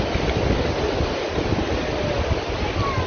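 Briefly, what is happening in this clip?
Steady wind noise on the microphone mixed with the wash of ocean surf.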